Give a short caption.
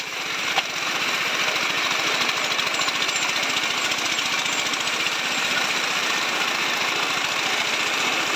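Small engine of an open-sided passenger cart running steadily while the cart is under way.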